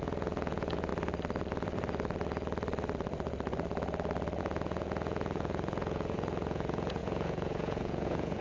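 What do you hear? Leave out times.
A sport ATV's single-cylinder four-stroke engine, heard close up from the quad carrying the camera.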